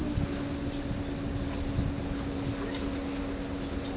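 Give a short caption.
Tour boat's engine running with a steady hum over a low rumble.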